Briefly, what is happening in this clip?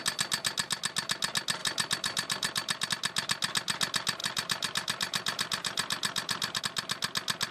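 Truck-mounted post-driving hammer pounding a roadside post into the ground.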